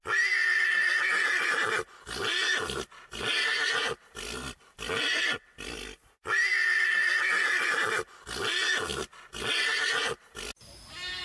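Pony whinnying twice. Each whinny is one long call followed by a string of shorter, falling pulses about a second apart.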